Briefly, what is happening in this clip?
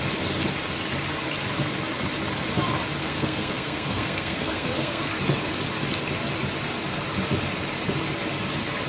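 Chicken curry simmering in a pan.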